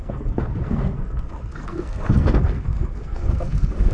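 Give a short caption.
Wind buffeting the microphone on a small boat at sea: a strong, uneven low rumble with irregular knocks and splashes of water against the hull.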